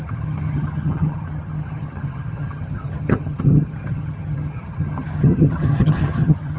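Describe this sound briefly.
Wooden stick stirring sugar syrup in a plastic bucket: irregular low sloshing and dull knocks.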